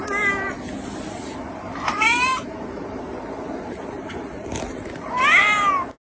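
A kitten meowing three times, a couple of seconds apart. The first is short and the last is the longest and loudest, rising and falling in pitch. The sound then cuts off abruptly.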